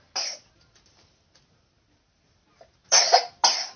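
A young child coughing close into a toy microphone: one short cough just after the start, then two loud coughs about half a second apart near the end.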